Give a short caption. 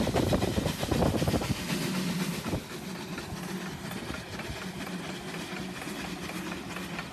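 Narrow-gauge steam trains: the rumble and clatter of a moving train heard from a carriage window.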